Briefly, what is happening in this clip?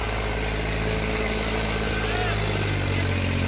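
Sonalika DI 35 tractor's diesel engine running steadily under heavy load as it drags a disc harrow dug deep into the soil.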